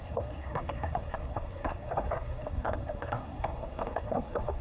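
Irregular light clicks and taps of hardware being handled against hard plastic as a motorcycle luggage mounting bracket and its bolt are worked into place, over a low steady rumble.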